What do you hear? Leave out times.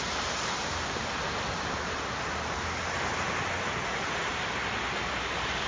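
Ocean surf breaking and washing up a sandy beach: a steady rush of waves.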